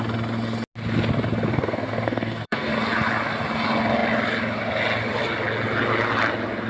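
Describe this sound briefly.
Helicopter running on the ground with its main rotor turning: a steady, loud hum.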